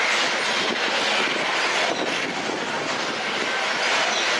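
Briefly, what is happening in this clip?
Loaded coal hopper cars rolling past: a steady rolling rattle of steel wheels on rail, with irregular clicks and occasional light high squeals from the wheels.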